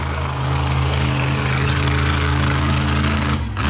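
A monster truck's engine runs loudly at a steady throttle. About three and a half seconds in, it briefly drops in pitch and dips, then picks back up.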